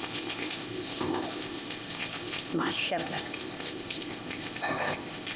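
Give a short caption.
Gram-flour pakoras deep-frying in hot oil in a metal kadai, a steady sizzle, stirred with a slotted metal spoon. A few sharp clinks of the spoon against the pan come through.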